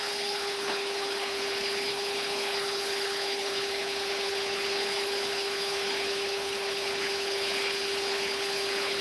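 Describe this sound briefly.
Numatic George wet-and-dry vacuum running steadily, its motor whining at one pitch over a rush of air, as the floor tool draws water up off artificial grass.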